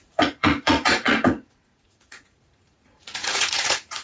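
A quick run of about six sharp knocks on a hard surface, then after a pause of about a second and a half a short rustle near the end, as of tarot cards being handled.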